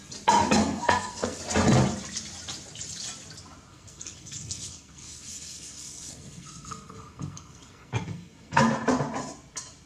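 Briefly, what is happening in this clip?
Kitchen tap running into a sink while dishes are washed.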